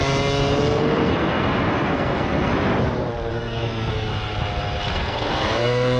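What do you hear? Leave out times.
Air-cooled 70 cc Polini minimotard engine running hard on track. Its pitch climbs in several long rises under throttle and falls back between them as the rider shifts or eases off for the corners.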